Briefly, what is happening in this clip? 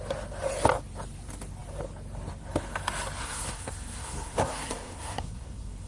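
Handling noise from a small 3D-printed plastic case: scattered light clicks, knocks and rubbing.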